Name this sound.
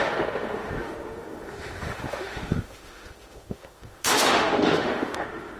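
shotgun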